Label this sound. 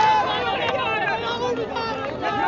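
shouting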